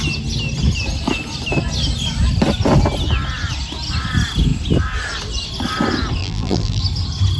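A crow caws four times, about a second apart, over smaller birds chirping. Scattered soft knocks and scuffs come from a baby elephant's feet and the old tyre it kicks along a dirt track.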